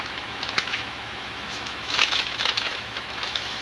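Sheets of lined notebook paper rustling and crinkling as they are handled, with a short rustle about half a second in and a longer run of rustling around two to three seconds in, over a steady background hiss and hum.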